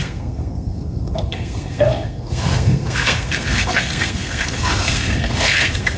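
A hand squishes and turns pieces of fish in a thick spice marinade against a metal bowl, giving soft wet squelching and scraping, busiest in the second half. Two short whines come about one and one and a half seconds in.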